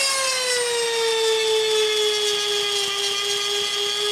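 EzzDoo rotary tool with a diamond bit grinding a chainsaw cutter tooth: a steady high motor whine whose pitch sags about a second in as the bit bears on the tooth under load, then rises again near the end.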